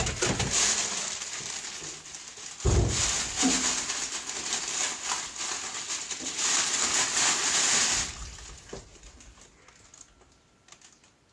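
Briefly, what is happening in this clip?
Plastic wrapping bag crinkling and rustling as it is pulled and cut off a boxed welder.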